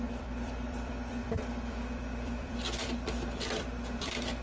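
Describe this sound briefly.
Art supplies handled on a tabletop.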